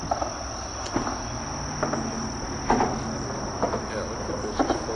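Steady high-pitched insect trill, typical of crickets, with a few faint clicks.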